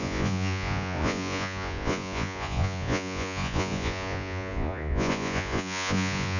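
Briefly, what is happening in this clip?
Aerial fireworks display.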